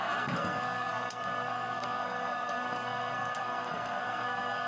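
Steady whir of a modified George Foreman rotisserie coffee roaster running with a heat gun blowing in as a convection blower, with a thump about half a second in. A few sharp cracks sound over the whir: the coffee beans beginning first crack.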